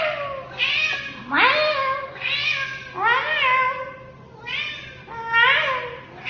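Domestic cat meowing over and over, about once a second, each meow rising and then falling in pitch.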